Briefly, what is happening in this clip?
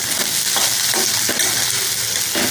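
Sliced onion and green capsicum sizzling in hot oil in a metal kadai, stirred with a steel spoon that clicks and scrapes against the pan.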